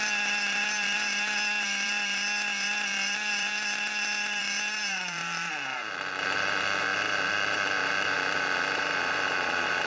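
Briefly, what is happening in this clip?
O.S. RG .21 nitro engine running in an RC car on its first break-in heat cycle, its piston pinch still very tight. It runs fast and steady.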